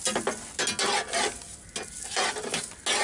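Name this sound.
rod scraping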